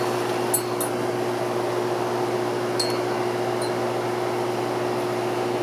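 Steady mechanical hum with one constant tone, with a few short, high, ringing pings over it.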